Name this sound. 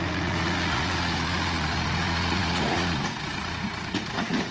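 tractor engine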